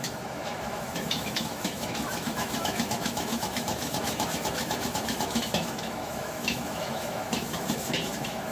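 A metal ladle clacking and scraping rapidly against a black wok as chowmein noodles and shredded cabbage are stir-fried and tossed, over the steady hiss of a strong gas burner and sizzling food. The clacks come thickest and fastest through the middle.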